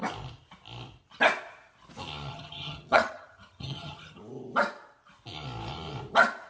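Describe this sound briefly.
Husky puppy growling and barking.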